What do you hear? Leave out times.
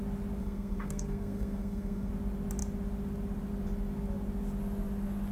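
Room tone.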